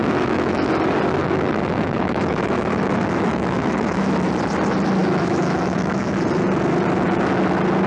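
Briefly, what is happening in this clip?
Indoor go-kart driven at speed, heard from on board: a steady drive note whose pitch rises and falls through the corners, with short high squeals now and then.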